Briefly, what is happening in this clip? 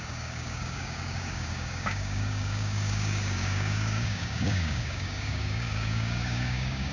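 Cars passing through an intersection, their engines accelerating with rising pitch.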